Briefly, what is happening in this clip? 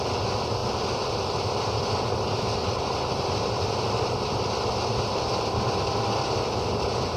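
Water gushing steadily from an outlet pipe and splashing onto grassy ground: rust-orange water being flushed out to clear iron bacteria from the line.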